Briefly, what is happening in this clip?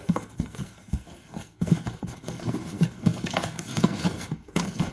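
A cardboard shipping box being opened by hand: a knife slitting the packing tape, the tape worked loose, and cardboard flaps scraping and rustling as a shoebox is taken out. The sounds come in irregular bursts.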